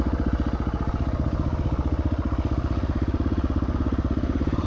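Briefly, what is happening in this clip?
Off-road dirt bike engine running steadily under the rider as it picks its way along rocky single track, close to the microphone, with even firing pulses and no big revs.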